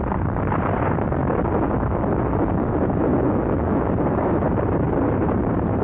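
Deep, steady rumbling roar of a huge explosion, the sound given to an underwater nuclear blast as its water column and cloud rise, holding on without a break.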